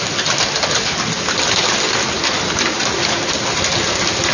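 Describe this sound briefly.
Heavy hail and rain falling, a steady hiss thick with small sharp ticks of hailstones striking.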